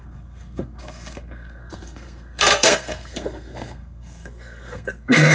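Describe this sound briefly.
A person who is sick coughing.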